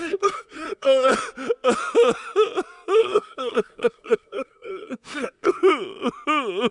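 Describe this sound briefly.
A person's exaggerated nonverbal vocal outbursts.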